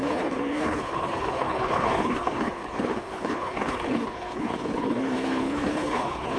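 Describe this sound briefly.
Off-road motorcycle engine being ridden hard.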